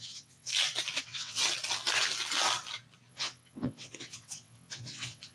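Foil hockey card pack being torn open and the cards slid out, crinkling in short irregular bursts, with a soft tap near the four-second mark as the stack is set down on the table.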